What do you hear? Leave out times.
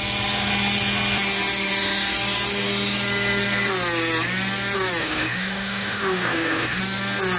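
Dremel rotary tool on a flex shaft with a 120-grit sanding disc, running at low speed and sanding foam board. The motor hums steadily, its pitch swinging with each pass, and a gritty rasp comes on every stroke.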